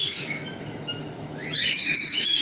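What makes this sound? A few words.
cockatiel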